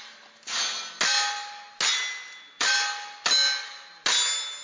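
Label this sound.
gunshots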